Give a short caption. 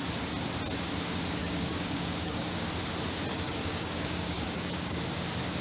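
Steady, loud rushing of a fast passenger boat's churning wake and the wind at its stern, with a low engine drone underneath.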